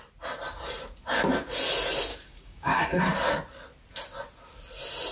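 A person's breathing: several short, breathy hisses and exhalations, with gaps of quiet between them.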